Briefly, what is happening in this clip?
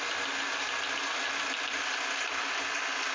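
Electric meat grinder's motor running steadily under load as it grinds chocolate balls and pushes them out through the plate in strands.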